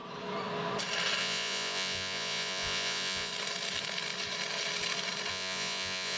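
Stick (arc) welding a steel bracket: a steady crackling hiss from the arc that strikes up about half a second in and cuts off near the end.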